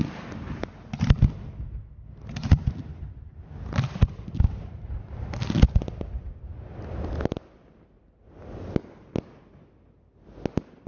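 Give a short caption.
Fireworks going off.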